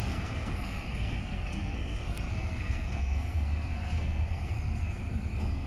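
Diesel freight locomotives passing, including BNSF units and a Norfolk Southern SD70ACe: a steady, deep engine rumble with a lighter rolling noise above it.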